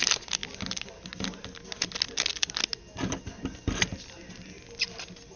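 Foil wrapper of a Topps Chrome baseball card pack crinkling as it is handled, a run of small, irregular crackles. Near the end, scissors start snipping the pack open.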